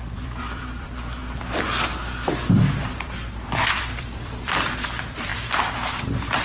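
Large sheets of printmaking paper being lifted and turned over on a table: rustling, crinkling strokes about once a second, with a soft thump about two and a half seconds in.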